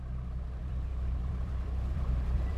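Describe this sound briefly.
Low, steady hum of a small fishing boat's engine over a wash of sea noise, fading in from silence, with faint gull calls above it.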